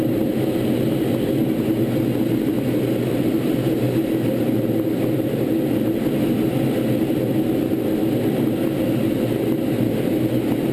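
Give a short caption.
T-38 Talon jet's engine and airflow noise in steady flight, heard from aboard the aircraft: an even, unchanging roar with a few steady low hums in it.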